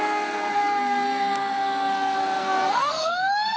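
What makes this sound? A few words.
fire truck siren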